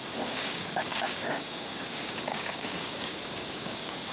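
Steady high-pitched insect chorus of crickets or katydids, with brief rustles and crackles of footsteps through brush and dry leaves about a second in and again in the middle.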